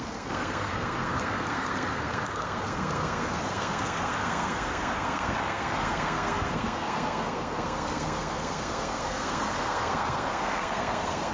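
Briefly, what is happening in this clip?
City road traffic: cars and buses passing on a wide multi-lane road, a steady rush of tyre and engine noise.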